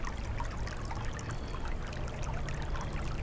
Pettys Spring, Valley Park, Missouri, USA - Pettys Spring
Ambient recording of Pettys Spring emerging from the rocky hillside into a small pool before descending to Fishpot Creek.
Saint Louis County, Missouri, United States, 7 November, ~15:00